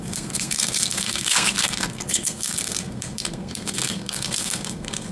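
Foil trading-card pack wrapper crinkling and tearing as it is pulled from the box and ripped open by hand, in a dense run of crackles that thins out near the end.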